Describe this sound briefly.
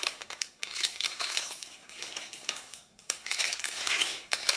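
Thin clear plastic LEGO parts bags crinkling as they are handled and torn open, with loose plastic pieces tipped out and clicking onto a wooden table a few times.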